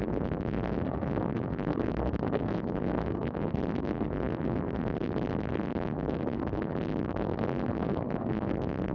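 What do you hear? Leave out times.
Steady, loud wind rush buffeting the microphone of a camera riding on a racing bicycle at about 30 mph.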